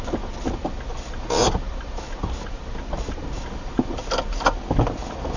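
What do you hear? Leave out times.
Dash-cam audio from inside a stopped car: a steady low engine rumble.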